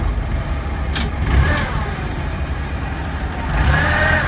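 Old Nissan forklift engine running steadily, revving up twice as it handles the load, each time with a whine that rises and then falls.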